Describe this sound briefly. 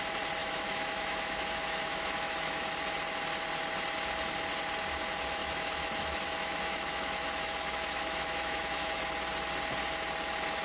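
Band sawmill running steadily.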